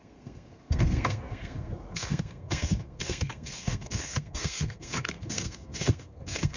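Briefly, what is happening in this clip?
Plastic-wrapped facial tissue packs being handled and stacked.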